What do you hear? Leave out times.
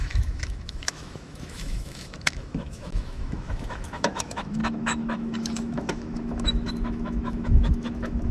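A dog panting, with scattered clicks and knocks.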